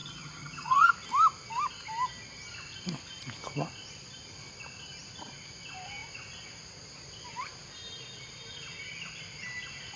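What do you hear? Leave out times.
Tropical forest ambience.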